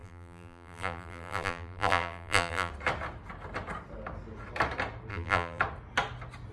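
Hard plastic grille parts knocking and clicking together as they are handled and slotted into place: a series of irregular sharp clicks and knocks.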